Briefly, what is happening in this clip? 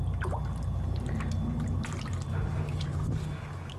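Water splashing and dripping as hands rub mud off photographs in a tub of water.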